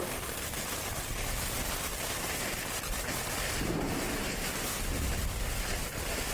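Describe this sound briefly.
Small ground fountain firework burning, a steady hissing spray of sparks with occasional pops.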